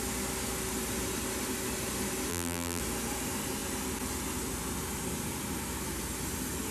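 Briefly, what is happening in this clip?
Toyoda FV1165 CNC vertical machining center running under power: a steady mechanical hum with a hiss.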